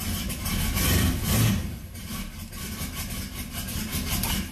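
Turbocharged small-block Chevy V8 running just after a cold fire-up on a newly installed MSD 6AL-2 ignition box, swelling louder about a second in, then shut off near the end. It is heard from inside the car's cabin, and that it runs shows the new box is making spark.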